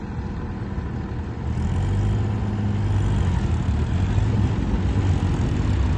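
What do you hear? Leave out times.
Diesel tractor engines labouring under heavy load, the Massey Ferguson 9500 and New Holland 3032 straining to pull free of deep paddy-field mud.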